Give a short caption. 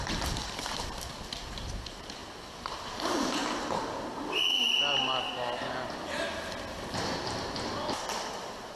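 Roller hockey play heard close up: sticks and puck clacking in many sharp knocks over the rink noise, with players shouting now and then.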